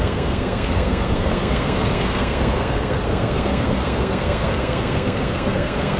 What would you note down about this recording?
Strong gusts of wind interspersed with moments of calm as Storm Eunice passes over Kentish Town. Recorded with a Zoom H4-n